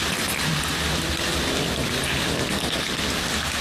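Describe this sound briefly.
Many cats chewing and smacking on raw fish together, a dense patter of small wet clicks, with a steady low hum underneath.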